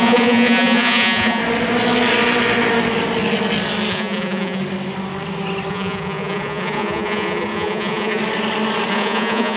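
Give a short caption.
Mini stock race cars' four-cylinder engines running at speed around the oval in a steady drone, their pitch rising and falling as they go through the turns and down the straights.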